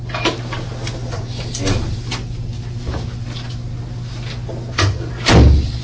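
A wooden door's latch clicks about four and a half seconds in and the door then moves with a heavy thump, the loudest sound, as someone comes into the small room. Before that there are light scattered clicks and taps of small objects being handled, over a steady low electrical hum.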